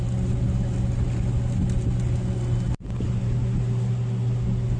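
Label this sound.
blower fan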